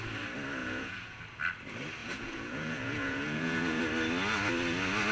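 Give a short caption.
Dirt bike engine under race riding, its pitch rising and falling over and over as the throttle is opened and closed through the gears.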